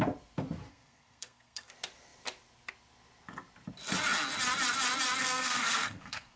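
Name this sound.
power drill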